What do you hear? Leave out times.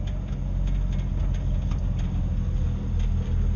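Jeep engine running at low speed, heard from inside the cabin, with scattered light rattles and clicks from the body over rough ground.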